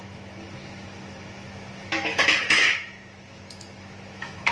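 Stainless steel lid lifted off a steel kadhai with a loud metallic clatter and ring about two seconds in, then a shorter metal clink near the end.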